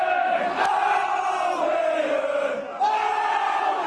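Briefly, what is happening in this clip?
Football supporters singing a chant together, long held lines from many voices in unison.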